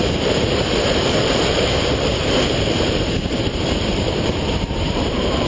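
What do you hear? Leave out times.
2008 Subaru Impreza 2.5i's flat-four engine running under way, under a steady, dense rush of road and wind noise.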